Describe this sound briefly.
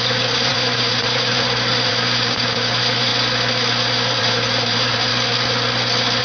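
Steady electrical hum of aquarium pump equipment.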